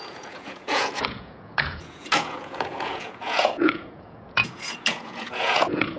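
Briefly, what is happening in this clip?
Fingerboard tricks on a wooden table: the small board's wheels rolling and scraping along the wood and a painted ledge.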